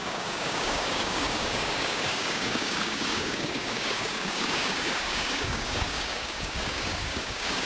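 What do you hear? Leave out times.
Water rushing and splashing along the hull of a Najad 390 sailing yacht as its bow wave foams past under sail, with wind buffeting the microphone throughout. A steady wash of noise.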